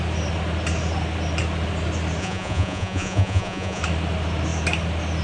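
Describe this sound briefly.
An induction hob running under a heating wok with a steady low hum.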